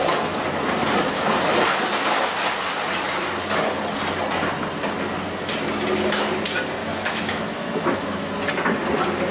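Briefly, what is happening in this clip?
Demolition excavator running while its hydraulic crusher jaws chew through a concrete building, with repeated cracking, crunching and clattering of falling rubble.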